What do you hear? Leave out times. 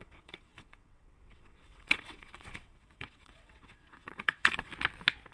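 Plastic blister pack of a small pet nail clipper being torn and crinkled open by hand.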